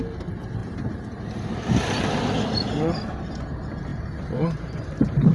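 Low steady rumble of a vehicle engine as the car creeps slowly through a herd of cattle on a dirt road, with people's voices calling out over it. A brief rush of noise comes about one and a half seconds in.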